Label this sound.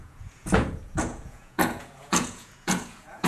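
knocking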